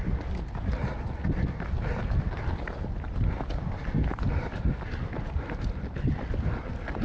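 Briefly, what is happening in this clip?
Running footfalls on a gravel-and-dirt path in a steady rhythm, heard from a camera carried by a runner, with a low rumble from the microphone being jostled.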